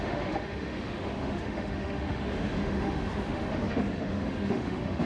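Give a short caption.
Freight train rolling past: a steady rumble of steel wheels on rail with a clickety-clack over the rail joints.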